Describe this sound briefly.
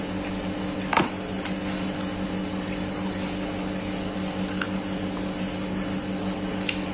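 A steady mechanical hum runs throughout. Over it come a few scattered short clicks and mouth sounds from eating fried chicken by hand: chewing, lip smacks and fingers on the bone.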